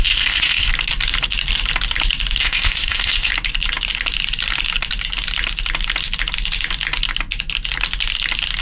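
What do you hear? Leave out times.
Continuous fast typing on a Hex 3cv2 mechanical keyboard with Cherry MX Clear tactile switches, mounted plateless, and GMK keycaps: a dense stream of key clacks. Picked up by a condenser microphone.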